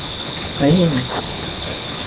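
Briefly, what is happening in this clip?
A steady high-pitched insect chorus.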